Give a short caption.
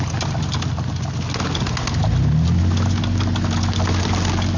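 A flock of feral rock pigeons feeding on scattered sunflower seeds: many short pecking clicks and wing flutters, with some cooing, over a steady low hum.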